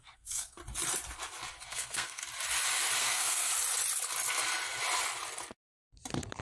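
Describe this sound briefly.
Cardboard box of dry macaroni being torn open.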